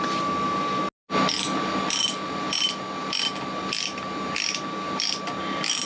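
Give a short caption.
Socket ratchet wrench clicking as it undoes the water pump housing bolts on an outboard gearcase.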